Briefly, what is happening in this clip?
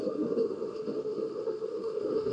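Scuba regulator breathing heard underwater through a camera housing.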